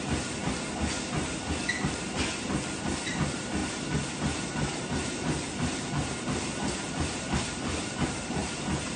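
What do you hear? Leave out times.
Treadmill running under a person at exercise pace: footfalls thud on the moving belt in a steady, even rhythm over the continuous whir of the belt and motor.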